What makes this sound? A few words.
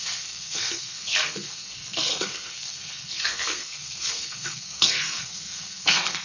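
stir-frying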